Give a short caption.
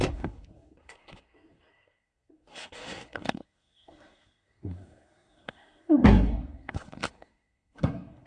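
Rear seatbacks and doors of a 2012 Kia Soul being folded, latched and shut.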